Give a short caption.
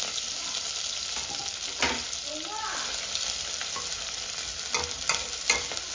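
Chopped greens hitting hot oil in an aluminium pot set off a steady sizzle of frying that starts suddenly. A wooden spatula stirs them, knocking against the pot with a few sharp clicks.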